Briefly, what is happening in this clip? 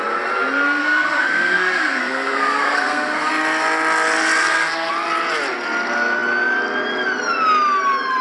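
Several police car sirens wailing at once, their pitches rising and falling slowly and overlapping one another.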